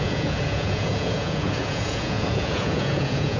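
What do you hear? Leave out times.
Intermodal freight cars loaded with trailers and containers rolling past: a steady rumble and clatter of steel wheels on the rail, with brief high wheel squeals now and then.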